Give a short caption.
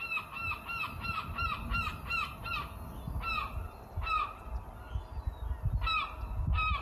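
Fish steaks frying in hot oil in a pan over a gas burner: a loud, steady sizzle.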